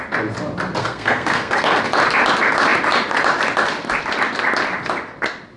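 A small group applauding: claps start suddenly, hold steady for about five seconds, then die away with a few last single claps.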